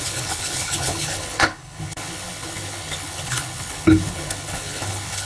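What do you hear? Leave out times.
Wire whisk beating gram flour and water into a thin batter in a plastic bowl: soft, irregular clicks and scrapes of the wires against the bowl.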